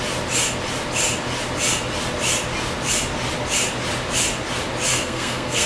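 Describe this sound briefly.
Small bellows air pump squeezed by hand, pushing air through a hose into an inflatable ball.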